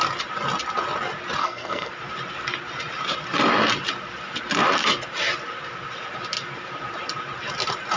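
Serrated bread knife sawing through the crust of an oat-and-flaxseed sourdough loaf, a run of short rasping strokes, with two louder crackly bursts around three and four and a half seconds in as the cut slice is worked off the loaf.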